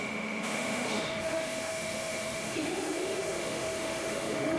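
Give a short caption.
Metalworking machinery running with a steady whine and hum made of several tones.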